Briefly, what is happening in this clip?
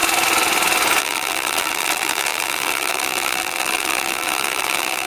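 Rex RS 450 scooter's single-cylinder four-stroke engine idling steadily as the carburettor's idle air-mixture screw is slowly turned back out to set the idle mixture.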